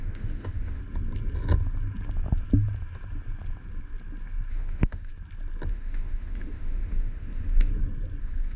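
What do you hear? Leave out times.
Underwater water noise during a breath-hold dive toward the seabed.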